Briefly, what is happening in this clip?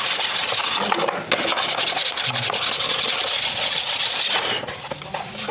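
Sandpaper being rubbed quickly back and forth over a rusty steel plane sole plate, scouring the rust off the metal.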